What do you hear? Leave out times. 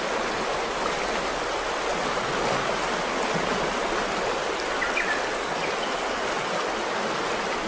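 Shallow river running over a gravel and pebble bed: a steady, even rush of flowing water.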